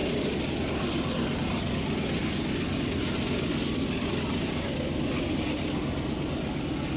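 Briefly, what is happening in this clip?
Union Pacific diesel-electric freight locomotive running under power, a steady low engine drone that stays loud throughout.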